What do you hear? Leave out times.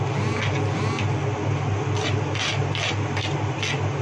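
Metal spoon scraping thick, sticky seasoning paste off a dish, in a string of short, irregular scrapes.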